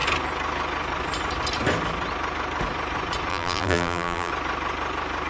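Tractor engine running steadily with a fast, even chugging, with light knocks about two and four seconds in.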